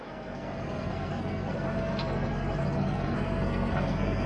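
Outboard motor of a MacGregor 26X sailboat running steadily at low speed, a low even hum fading in over the first second or so.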